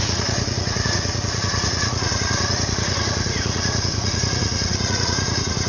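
Small off-road vehicle engine idling steadily with an even low pulse.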